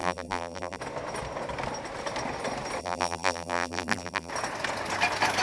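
Wooden roller coaster train rolling slowly high up near the crest of its lift, clattering and clacking on the track with many irregular sharp clicks over a steady rumble.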